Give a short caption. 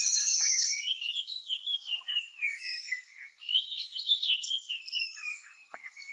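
Puff-throated babblers calling.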